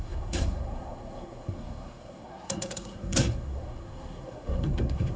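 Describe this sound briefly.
Scattered sharp clicks and light knocks as the sections of a graphite fly rod are handled, pulled apart and set down on a glass table.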